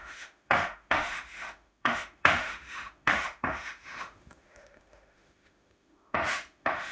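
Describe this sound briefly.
Hand-writing strokes.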